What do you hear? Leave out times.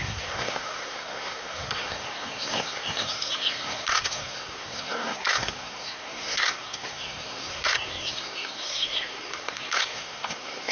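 Bush ambience: many short, upward-gliding bird chirps over a faint steady insect hum, with sharp clicks scattered through.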